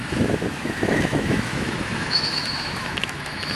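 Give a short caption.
Busy city street traffic heard from a moving rider: motorcycle and car engines with road noise, and gusty wind buffeting the microphone.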